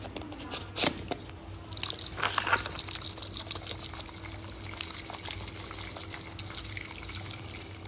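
A drink sloshing inside a lidded bottle as it is shaken hard to mix in a powder, a fast, continuous rattling slosh starting about one and a half seconds in, after a single click.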